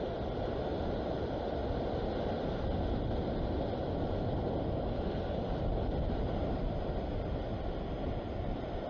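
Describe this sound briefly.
Steady wind rumbling on the microphone over the wash of choppy open sea.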